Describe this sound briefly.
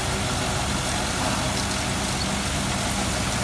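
Massey Ferguson 385's four-cylinder diesel engine running steadily under PTO load, driving a wheat straw chopper whose chopping and blowing adds a dense rushing hiss over the engine's low drone.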